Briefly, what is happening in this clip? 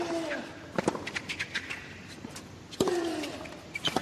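Tennis rally on a hard court.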